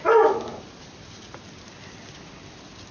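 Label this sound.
dog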